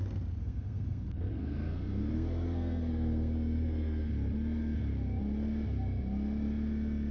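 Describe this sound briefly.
ATV engine running on the trail, its pitch rising and falling with the throttle.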